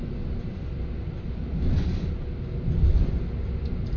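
Passenger train running at speed, heard from inside the carriage: a steady low rumble from the wheels and running gear, swelling briefly about two and three seconds in.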